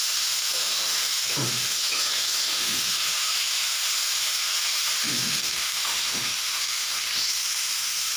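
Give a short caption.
Potato chunks frying in oil in a kadai.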